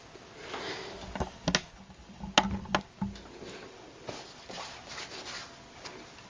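Hands handling a whole apple: rustling and rubbing with several sharp clicks, the loudest about two seconds in.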